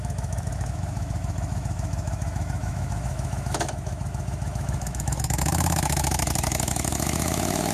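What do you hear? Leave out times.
Honda VTX 1300's V-twin engine running with a fast, even firing pulse.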